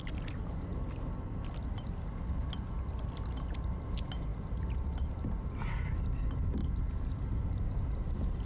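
Crab trap being hauled up out of the water, water pouring and splashing off it, with scattered clicks and knocks of the trap's wire over a steady low rumble.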